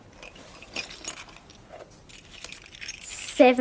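Small metal bells clinking and jingling faintly as they are handled in cupped hands, a few light scattered clinks rather than a steady ring; a girl's voice begins speaking near the end.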